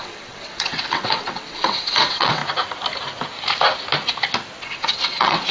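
Irregular light plastic clicks and taps as the brush roll is fitted back into the floor head of a Shark Lift-Away vacuum cleaner, the vacuum switched off.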